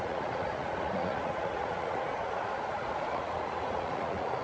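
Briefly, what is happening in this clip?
Freight train passing.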